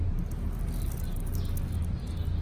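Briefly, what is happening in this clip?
Tortoise biting and pulling at pinto bean leaves: scattered small crisp clicks and rustles over a steady low hum, with a few faint bird chirps.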